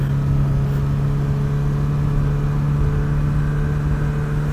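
Motorcycle engine running at a steady cruise, a constant even hum, with wind rumbling on the microphone.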